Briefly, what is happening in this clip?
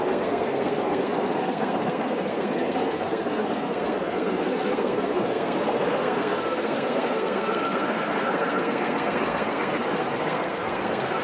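Accucraft live-steam model of a Southern Pacific F-4 2-10-2 locomotive running with a steady hiss of steam and exhaust.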